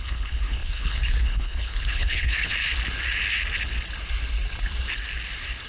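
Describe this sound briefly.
Water rushing and splashing along the hull of a one-person outrigger canoe as it is paddled through chop, with a low wind rumble on the microphone.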